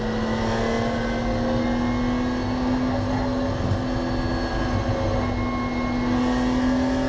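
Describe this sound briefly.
BMW E46 M3 CSL's 3.2-litre straight-six with its carbon intake airbox, heard from inside the cabin under hard acceleration.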